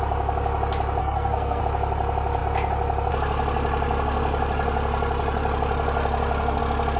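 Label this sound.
engine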